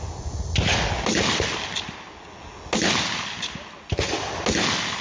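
Carbine fired from prone, single shots at an unhurried, irregular pace: about five loud reports with fainter cracks in between.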